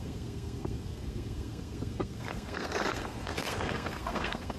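A hiker's footsteps on the trail, starting about two seconds in, over a steady low rumble.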